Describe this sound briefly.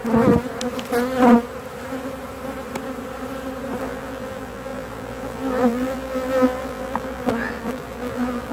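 Honeybee colony buzzing steadily over an open hive, with a few louder swells as bees fly close. Several sharp knocks and scrapes come from the wooden frames being worked with a hive tool.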